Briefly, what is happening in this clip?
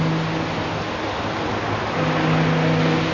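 Surf breaking and washing up a sandy beach.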